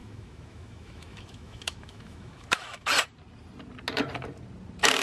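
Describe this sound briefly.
Light clicks and knocks of a lug nut and impact socket being handled on a steel trailer wheel.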